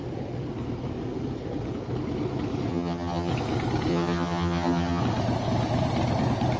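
Cruiser motorcycle engine running at low speed as the bike rolls in, growing louder as it comes close.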